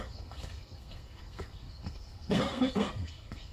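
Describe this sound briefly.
A person coughing: one cough.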